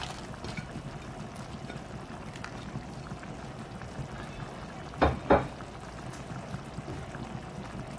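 Tomato, garlic and broth simmering under a pile of dried chiles in a stainless steel pan, a steady bubbling and sizzling. Two sharp knocks come close together about five seconds in.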